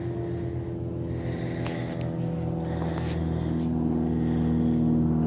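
Water running through a Reef Synergy aquarium overflow box and down its Bean Animal drain pipes during a test-and-tune run: a steady low hum, with a few brief splashy gurgles between about one and a half and three and a half seconds in.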